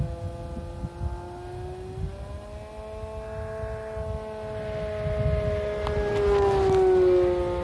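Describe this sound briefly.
Radio-controlled model airplane's motor and propeller droning. The pitch rises.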